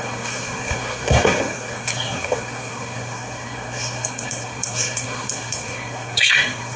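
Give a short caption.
Handling noise: a couple of soft thumps as someone settles in.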